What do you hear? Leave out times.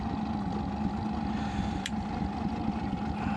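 A boat's motor running steadily.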